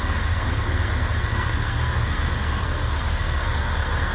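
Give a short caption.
Steady low engine hum with a faint hiss above it, unchanging throughout.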